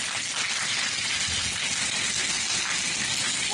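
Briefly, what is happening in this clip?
Light rain falling steadily on wet paving tiles, an even crackling patter.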